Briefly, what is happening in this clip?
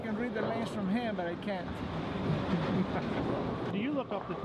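Busy bowling-alley din: many overlapping voices chatting, over the rumble of bowling balls rolling down the lanes.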